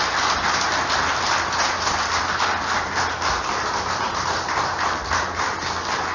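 Audience applauding, a dense patter of many hands clapping that eases off slightly toward the end.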